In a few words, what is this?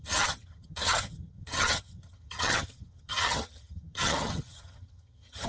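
shovel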